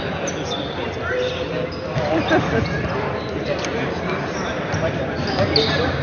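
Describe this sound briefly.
Indistinct chatter of volleyball players echoing in a large gymnasium, with scattered short thuds such as balls bouncing on the hardwood floor.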